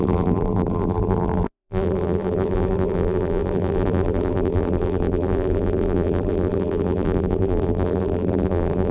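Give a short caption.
Motorcycle engine running steadily at cruising speed on the highway.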